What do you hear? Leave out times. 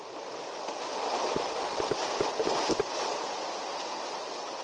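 Class IV–V whitewater creek rushing around a kayak, heard through a helmet camera, with scattered sharp knocks.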